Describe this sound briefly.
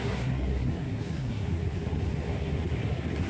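Steady road traffic: motorcycles and cars running past, a continuous low rumble.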